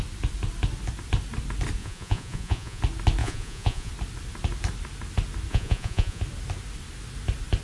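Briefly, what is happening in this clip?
Handwriting.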